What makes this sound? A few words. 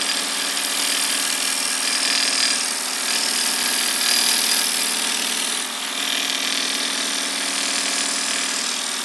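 scroll saw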